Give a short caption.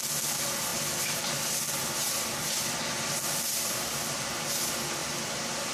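Commercial gas wok stove running with a steady, loud mechanical drone, while water bubbles in the wok and a ladle stirs and splashes it.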